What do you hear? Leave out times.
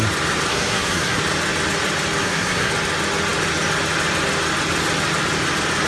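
Steady low hum of a motor running.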